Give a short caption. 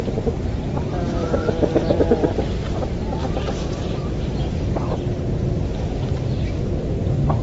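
Chickens clucking.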